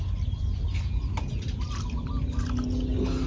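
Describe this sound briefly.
Brine trickling from a steel pot into a plastic tub of eggs, over a steady low rumble of wind on the microphone, with a few faint bird chirps.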